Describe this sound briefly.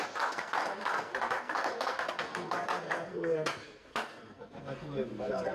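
A group of people clapping their hands in quick, uneven applause.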